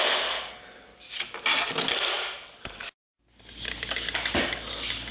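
Pointed steel scribe scratching and clicking on a sheet of aluminium, with sharp metallic clinks. After a short break about three seconds in, rapid light metallic clicking and clinking.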